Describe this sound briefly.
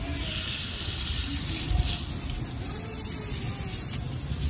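Water hissing steadily from the spray nozzle of a hose-end watering wand onto potted succulents in gravel-topped pots.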